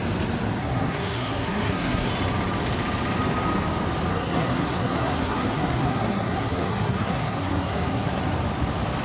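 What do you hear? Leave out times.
A steady low mechanical rumble with a hum that neither rises nor falls.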